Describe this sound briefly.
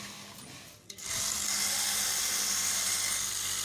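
KM straight-knife cloth cutting machine running steadily, its upright reciprocating blade cutting through a thick stack of fabric layers.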